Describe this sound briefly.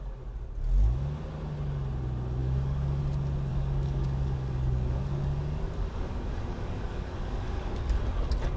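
Car engine and road rumble heard from a moving car.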